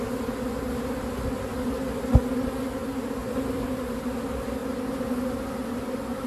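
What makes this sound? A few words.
honey bees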